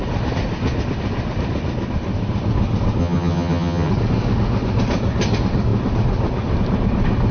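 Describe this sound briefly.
A long passenger train running, heard from an open coach door: a steady rumble of wheels on the track with rail clatter.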